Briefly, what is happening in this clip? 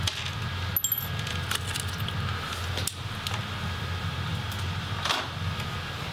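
Small clicks and plastic handling noises as a screwdriver backs out the screws of a laptop's plastic cooling fan and the fan is lifted free of the case. A few brief scrapes stand out, over a steady low hum.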